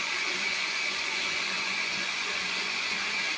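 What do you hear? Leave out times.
Countertop blender running steadily on high, churning a liquid flan batter of eggs, milk and cream cheese.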